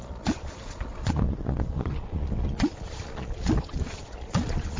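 A catfish kvok struck into the water by hand, its cupped heel slapping the surface a little faster than once a second and each stroke making a deep, hollow 'kvok' gulp. This is the call used to bring wels catfish up from the depth.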